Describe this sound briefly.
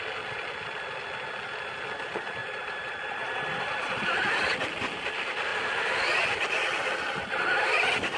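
Traxxas Rustler RC truck's electric motor and gear drive whining, heard close up from on board, with tyres hissing over wet pavement.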